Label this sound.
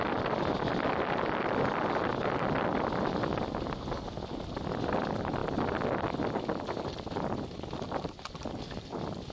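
scooter ride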